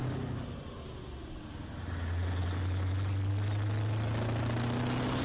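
Tractor-trailer truck's engine running as the lorry drives past, a steady low drone that grows louder about one and a half seconds in.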